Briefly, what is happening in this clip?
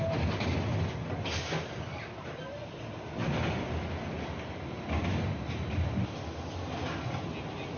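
Spinning mouse roller coaster car running along its steel track: a steady rolling rumble of wheels on rail, with a few sharp clacks.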